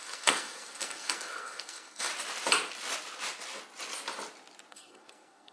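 Rustling and light clicks and knocks as the band saw's small rubber feet are unwrapped and handled. It goes quiet for the last couple of seconds.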